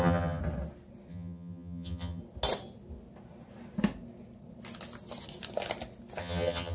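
Kitchen dishes and utensils being handled: a clatter with a brief ring at the start, two sharp clicks, then a couple of seconds of scraping and rustling.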